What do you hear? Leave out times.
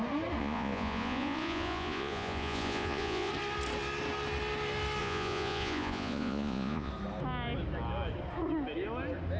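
Drift cars running hard past the fence one after another, engine notes sweeping up and down repeatedly as they rev through the slide, with tyres screeching. Loud and continuous, with several passes.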